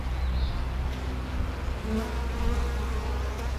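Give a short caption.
Honey bees buzzing at the hive entrance, with single bees droning briefly past close by over a steady low hum.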